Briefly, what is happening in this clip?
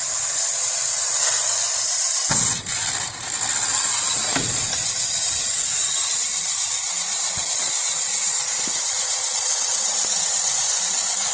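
Bandai tin toy Chevrolet police car's clockwork-style gear mechanism running steadily, a continuous whirring, ratcheting clatter as the toy moves along concrete.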